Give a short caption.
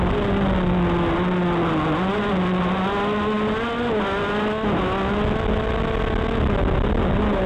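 TM KZ10C 125 cc two-stroke shifter-kart engine at racing pace, heard from on board: loud, its pitch climbing under acceleration and dropping sharply again and again as the kart goes through the corners.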